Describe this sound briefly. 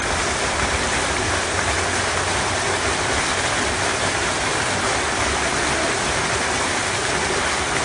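Thin waterfall pouring down a rock face in a ravine: a steady rush of falling and splashing water.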